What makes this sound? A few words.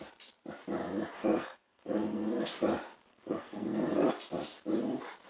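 dog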